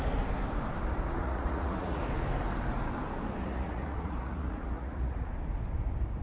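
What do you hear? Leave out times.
Road traffic on a city street: two vehicles pass close by, their tyre and engine noise swelling and fading.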